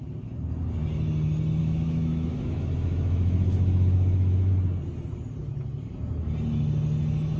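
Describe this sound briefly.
Loaded Peterbilt semi tractor's diesel engine pulling away and working up through the gears.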